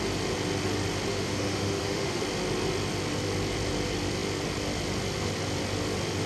between big stacks of cooling containers - recorded during 'drone lab' workshop @ Tsonami Festival 2014
Región de Valparaíso, Chile